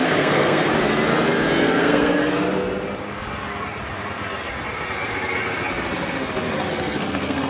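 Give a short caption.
A string of small vintage two-stroke moped engines buzzing past one after another.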